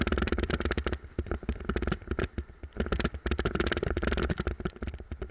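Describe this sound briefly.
Dryland dog cart rolling over a rough dirt trail, rattling and jolting in a dense, irregular clatter of knocks over a low rumble.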